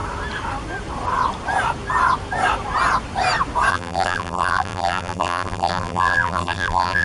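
Muscovy ducks calling: a fast, even series of short rising-and-falling calls, about two or three a second.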